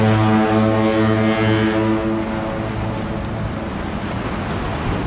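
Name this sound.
foghorn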